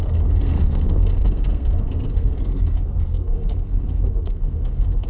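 A car driving, heard from inside the cabin: a steady heavy low rumble of engine and road noise with many small clicks and rattles running through it, as of tyres on a rough dirt road.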